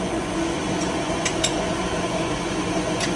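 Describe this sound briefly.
Metal lathe running with a steady hum.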